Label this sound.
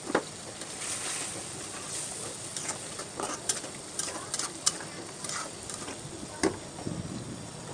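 frying food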